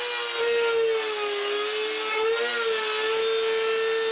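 Power tool running at a steady high whine as it cuts holes through the trailer's wooden roof, its pitch wavering slightly under load.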